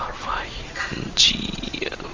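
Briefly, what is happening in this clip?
A man's voice speaking softly, near a whisper.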